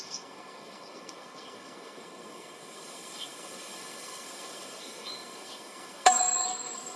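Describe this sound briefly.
Forest ambience.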